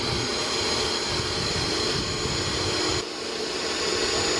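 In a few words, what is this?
power tool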